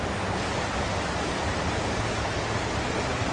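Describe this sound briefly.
Small waterfall and creek: water pouring over a rock ledge and rushing through the boulders below, a steady, even rush with no breaks.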